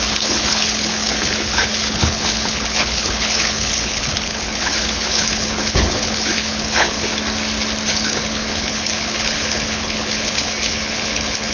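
Sausages sizzling in hot fat in a frying pan: a steady crackle with a few louder pops and spits.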